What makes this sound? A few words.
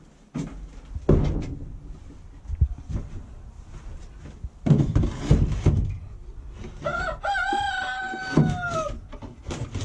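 rooster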